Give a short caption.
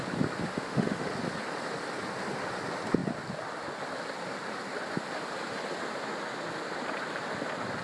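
Muddy flash-flood water rushing down a paved street, making a steady, even rushing noise.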